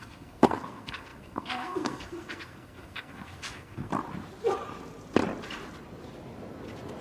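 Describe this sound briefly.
Tennis rally.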